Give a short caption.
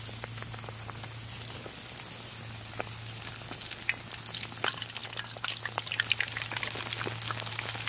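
Catfish deep-frying in hot oil in a cast-iron Dutch oven.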